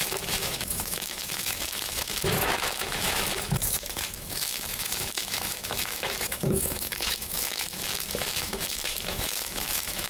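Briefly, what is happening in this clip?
Dyed gym chalk blocks snapped and crushed by hand, a dense continuous crunching and crumbling with sharp crackles throughout.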